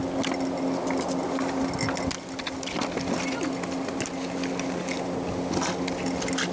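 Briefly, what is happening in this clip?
Sharp knocks of a hand-held rock striking a freshly caught chinook salmon on the head to kill it, mixed with the fish flapping against the cobbles.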